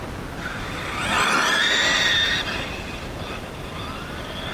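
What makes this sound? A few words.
RC truck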